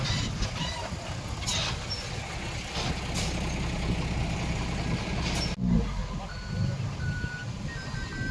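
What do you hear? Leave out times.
Heavy diesel earthmoving machinery running under load.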